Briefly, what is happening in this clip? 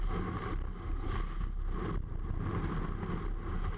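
Snowboard sliding and carving down a groomed run, a steady scraping hiss of the board on snow mixed with wind rushing past the board-mounted camera.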